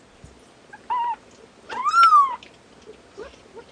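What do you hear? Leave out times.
Newborn kittens under two weeks old mewing: about a dozen short, high-pitched squeaky cries that rise and fall, spaced irregularly.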